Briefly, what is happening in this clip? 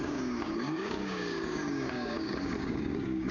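BMW M2's turbocharged straight-six revving through a loud quad exhaust, its pitch rising and falling in several throttle blips as the car pulls away.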